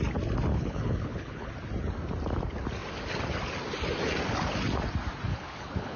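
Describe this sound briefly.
Wind buffeting the phone's microphone over the wash of shallow sea water.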